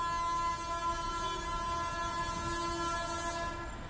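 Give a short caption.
Multi-tone horn of a WAP-7 electric locomotive sounding two long, loud blasts.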